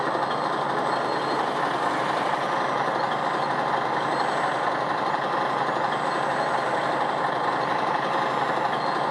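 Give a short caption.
Radio-controlled scale construction machines running with a steady, diesel-like engine sound.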